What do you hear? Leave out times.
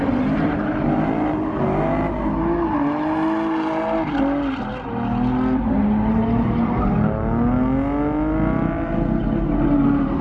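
Dodge Durango's engine revving up and down over and over while spinning donuts, its rear tyres squealing and screeching on the asphalt.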